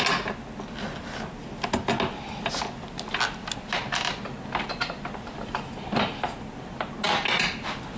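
Scattered light clicks and taps of hands fitting a tractor cab's cowl, threading thumb screws onto its posts, in irregular clusters with a quick run of louder clicks near the end.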